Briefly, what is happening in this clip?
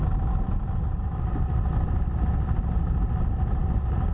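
Cruiser motorcycle engine running steadily while riding at road speed, with wind rushing over the handlebar-mounted microphone.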